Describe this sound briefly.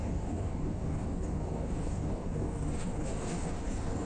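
Inside a city bus on the move: steady engine drone and road noise, with short rattles and clicks from loose interior fittings now and then.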